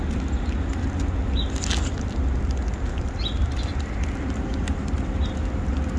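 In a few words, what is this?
bird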